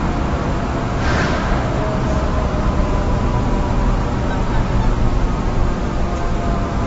Berlin: Vermessungspunkt Friedel- / Pflügerstraße - Klangvermessung Kreuzkölln ::: 20.03.2011 ::: 04:20